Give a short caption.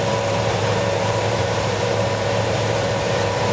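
Heavy construction machinery running steadily.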